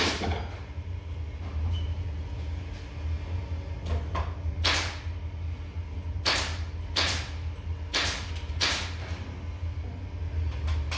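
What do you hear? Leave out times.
A steady low machine hum in a woodworking shop, with scattered sharp knocks and clatters of boards and tools being handled at a spindle moulder.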